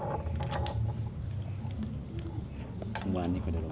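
Sharp clicks and knocks of a container being handled on a table, the loudest about a second in and again after three seconds, with a short stretch of a voice near the end.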